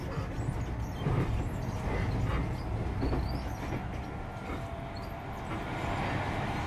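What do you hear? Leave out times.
Tokyu 6000 series electric train running between stations, heard from inside the car.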